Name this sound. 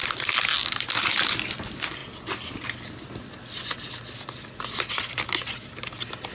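foil wrapper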